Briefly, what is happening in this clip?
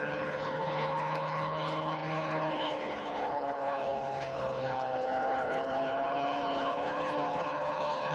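Racing powerboat's outboard engine running hard on the water, a loud, unbroken engine note whose pitch slowly rises and falls with throttle and turns.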